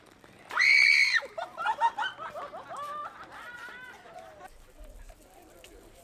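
A short, very high-pitched startled scream about a second in, from a passer-by frightened by a prankster disguised as a bush, followed by a few seconds of laughter and excited voices.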